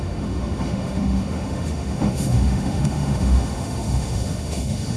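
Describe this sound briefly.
Hong Kong Light Rail car running over track and pointwork with a steady low rumble.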